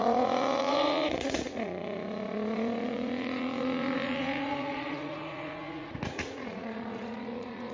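VW Golf 5 R32's 3.2-litre VR6 accelerating hard away, with revs climbing through the gears. The revs break at an upshift about a second in and climb again, then shift once more about five and a half seconds in. The engine note grows fainter as the car pulls away.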